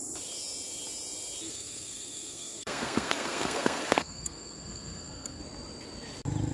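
Outdoor ambience with steady high-pitched insect buzzing. About two and a half seconds in it cuts to a louder rain-like hiss with a few clicks for about a second and a half, then back to the insects. A low pitched sound starts near the end.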